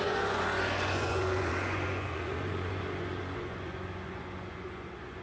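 A passing vehicle's engine hum, fading away steadily into the distance.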